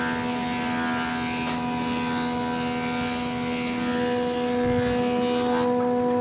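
A motor running steadily: a constant machine hum with a few fixed tones over an even whir, unchanging throughout.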